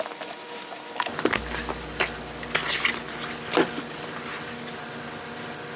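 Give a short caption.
Small handling noises of a leather knife sheath and tools on a workbench: scattered light taps, clicks and rustles.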